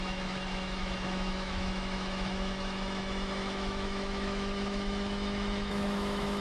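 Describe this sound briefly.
BMW S1000XR's inline-four engine and exhaust running at a steady highway cruise, its pitch creeping slowly upward as speed builds.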